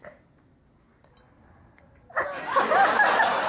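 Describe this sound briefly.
Two women laughing.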